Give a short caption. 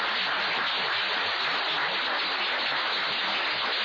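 Audience applauding: many hands clapping in a dense, steady patter that holds its level throughout.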